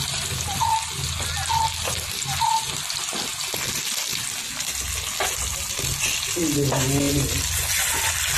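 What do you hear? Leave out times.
Small masala-coated whole fish frying in hot oil in a pan.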